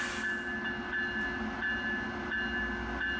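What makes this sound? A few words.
crossing bell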